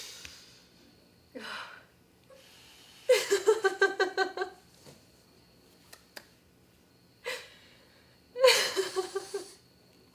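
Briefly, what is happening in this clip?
A woman laughing.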